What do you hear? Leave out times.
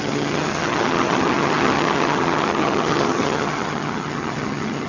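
Sea waves washing in on the rocky shore.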